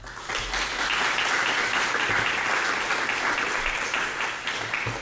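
Audience applauding at the end of a lecture. The clapping builds about half a second in and starts to die away near the end.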